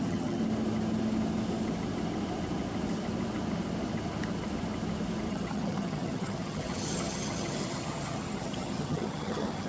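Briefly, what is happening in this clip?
Steady low engine drone with a held hum, like a motor idling.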